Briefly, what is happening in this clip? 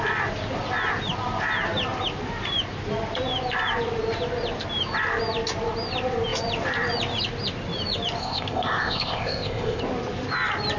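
Birds calling throughout: many quick, high chirps that slide downward, often in short runs, with lower clucking calls in between.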